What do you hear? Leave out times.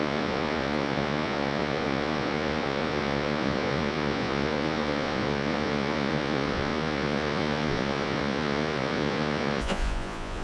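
Steady rush of white-water rapids on the Winnipesaukee River running over rocks.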